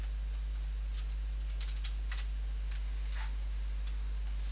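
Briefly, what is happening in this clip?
Steady low electrical hum, with a few faint scattered clicks.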